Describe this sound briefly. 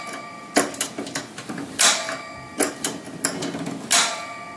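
Piezo igniter of a Mr. Heater Big Buddy propane heater snapping as the knob is pressed to light the pilot.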